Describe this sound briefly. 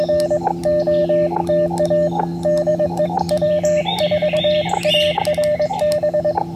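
Elecraft KX2 transceiver's CW sidetone: a single steady mid-pitched tone keyed on and off in Morse code characters.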